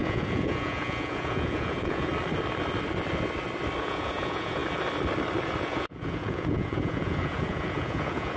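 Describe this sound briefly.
Window-type air conditioner running, its compressor and fan giving a steady hum with a high whine.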